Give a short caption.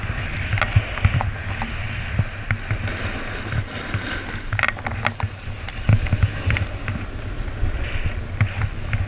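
Snowboard sliding and carving over packed snow, its edges scraping with a steady hiss. Wind buffets the camera microphone as a low rumble.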